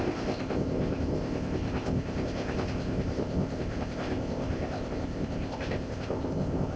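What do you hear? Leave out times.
Narrow-gauge Isle of Man Railway steam train running, heard from an open carriage window: a steady rumble with a continuous rapid rattle and clatter of the carriage wheels on the track.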